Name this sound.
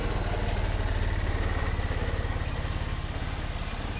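engine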